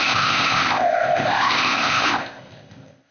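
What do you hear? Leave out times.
Juki semi-industrial sewing machine stitching through layers of wool, starting and stopping in three runs.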